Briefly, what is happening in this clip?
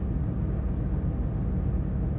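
Diesel-electric freight locomotive engine idling while the train stands still, a steady low hum heard close up from the locomotive's roof.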